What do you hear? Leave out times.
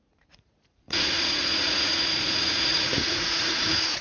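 Makita 18V cordless drill boring cable holes down through foam trackbed into the wooden baseboard.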